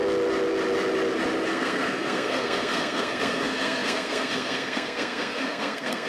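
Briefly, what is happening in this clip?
Heisler geared steam locomotive No. 6's L&N three-chime steam whistle blowing.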